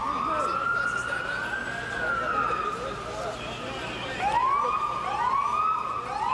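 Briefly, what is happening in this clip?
Emergency vehicle siren.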